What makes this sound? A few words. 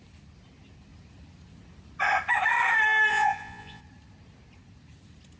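rooster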